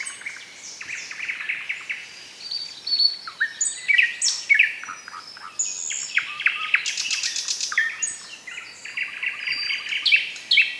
An evening concert of birds on the river Bug. Recorded with Roland R-26.